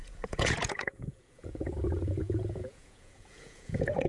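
River water splashing and gurgling around the microphone as it goes below the surface. The sound turns to a muffled low rumble while submerged, with a second burst of splashing near the end.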